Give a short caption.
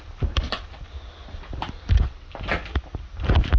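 Irregular footsteps with knocks and crunches of debris underfoot on a littered floor.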